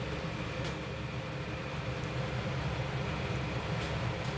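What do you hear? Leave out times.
Steady low mechanical rumble of a commercial kitchen, such as ventilation or kitchen equipment, with a faint steady high whine.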